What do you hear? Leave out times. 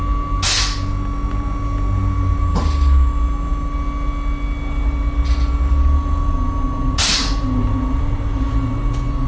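MAN Lion's City Hybrid city bus heard from inside by the front door: a low rumble with a steady high whine, broken by several short sharp knocks.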